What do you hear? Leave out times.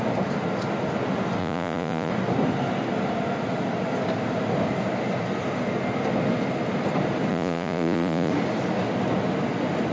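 Running noise of a Tokaido Shinkansen N700 series train heard inside the passenger car: a steady rumble of wheels on rail.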